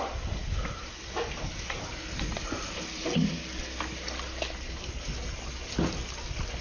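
Wet, soapy hands being lathered and rubbed together after a squirt of dish soap from a squeeze bottle, with small wet clicks and a couple of short knocks, the sharpest about three and five and a half seconds in.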